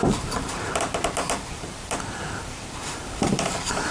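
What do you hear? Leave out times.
Scattered light clicks and taps of small model-kit parts being handled: a window frame pressed onto a wooden cabin, with fingers and parts knocking softly against each other and the table.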